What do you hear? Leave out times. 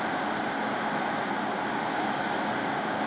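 Steady rumble and hiss of trains as an ALCO WDM-3A diesel locomotive approaches on the adjacent line.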